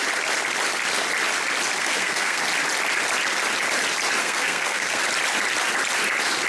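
Audience in a hall applauding steadily.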